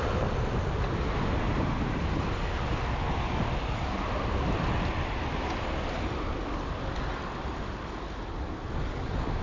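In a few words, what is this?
wind noise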